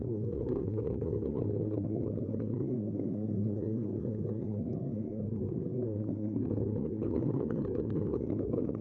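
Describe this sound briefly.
Volvo L110F wheel loader's six-cylinder diesel engine running steadily as the machine drives, a loud constant drone with scattered knocks and rattles.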